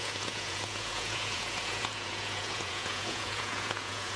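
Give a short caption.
Ground Italian sausage, diced smoked sausage and onions sizzling in a hot skillet.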